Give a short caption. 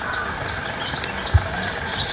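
Small birds chirping in quick, scattered notes over an open-air background.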